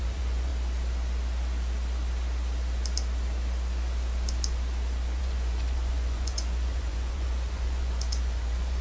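Computer mouse clicking four times, each a quick press-and-release double click, about three, four and a half, six and a half and eight seconds in, over a steady low hum.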